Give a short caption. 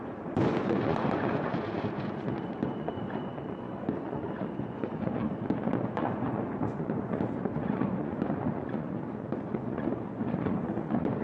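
Many New Year fireworks and firecrackers going off at once, a dense, unbroken rattle of bangs and crackles.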